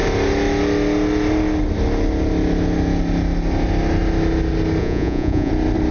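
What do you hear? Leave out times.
1965 Ford Mustang's twin-turbocharged 393 small-block V8, heard from inside the cabin, pulling hard with its note climbing.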